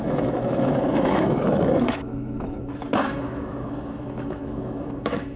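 Skateboard wheels rolling over rough pavement for about two seconds, then a sharp click of the board, a loud clack of the board hitting the ground about a second later, and another clack near the end.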